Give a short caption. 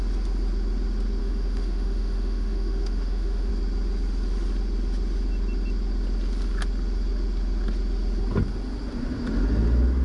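Car engine idling with a steady low hum, heard from inside the cabin.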